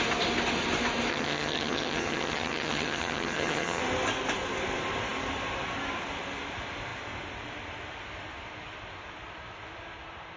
Комитетская ул., Королёв, Московская обл., Россия - Train warning
This fragment conteins female voice warning about trains coming by the way number one and the way number two and the sound of passing trains.
Used Zoom H2n and Roland CS-10EM stereo microphone